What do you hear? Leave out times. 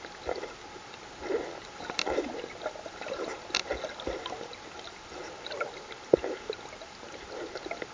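Muffled underwater swishing and gurgling as a snorkeler swims with fins.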